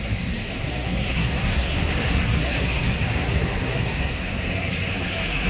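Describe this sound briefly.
Steady low rumble of road traffic.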